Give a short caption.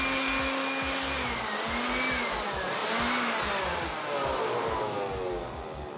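Handheld electric air blower running, blowing dust out of a computer's insides.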